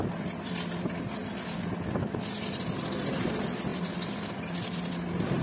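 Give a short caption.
Steel hatchet head scrubbed back and forth with wet sand against a concrete floor to scour off rust: a continuous gritty rubbing, with a steady low hum underneath.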